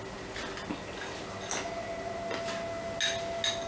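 A few light clinks of a metal spoon against a glass bowl as dry, crunchy farsan is scooped out and dropped into a ceramic bowl. A faint steady tone comes in about halfway.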